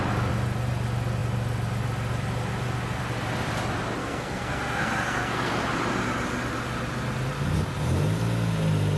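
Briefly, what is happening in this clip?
Nissan Fairlady Z (Z31 300ZX) exhaust through aftermarket headers and a one-off muffler, idling steadily.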